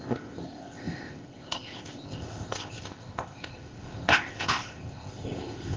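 A steel ladle clinking and scraping on a small charcoal stove, and cooking oil squirted from a plastic bottle into the hot ladle, which gives a few short hissing bursts about four seconds in.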